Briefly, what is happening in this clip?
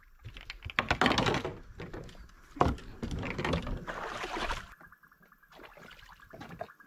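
Paddle strokes and water sloshing around a kayak, in irregular bursts of splashing.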